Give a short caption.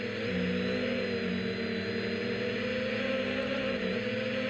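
Multirotor drone's electric motors and propellers, heard from a camera on the airframe.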